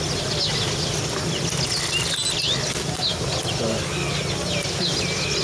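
Small birds chirping, many short high calls overlapping, with a few sharp clicks in the middle.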